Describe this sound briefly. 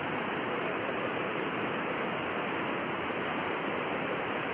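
Steady rush of fast-flowing floodwater in a swollen river.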